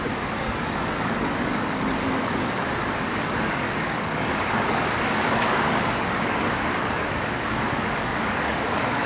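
Steady outdoor street ambience: a continuous noisy hiss with no distinct events, swelling slightly a little past the middle.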